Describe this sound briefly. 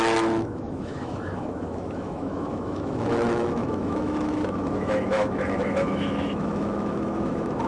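Police car horn sounding over the cruiser's road and wind drone.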